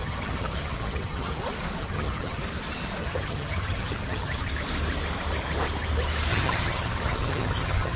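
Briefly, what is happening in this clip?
Shallow river riffle running over stones.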